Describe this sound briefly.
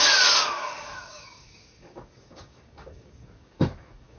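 Small electric air pump switched off.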